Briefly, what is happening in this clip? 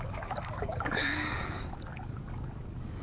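Water splashing and sloshing as a hooked fish is played to the surface at close range.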